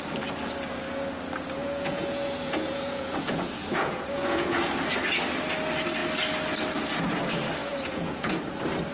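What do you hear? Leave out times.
Komatsu PC230-11 hydraulic excavator working under load: the diesel engine and hydraulic pumps run steadily with a whine that wavers in pitch, while the bucket digs into and scrapes rock and gravel, with knocks of stone at intervals.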